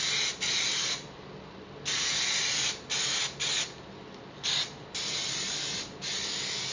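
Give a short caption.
Aerosol spray-paint can hissing in repeated sprays, broken by frequent brief pauses as the nozzle is released and pressed again.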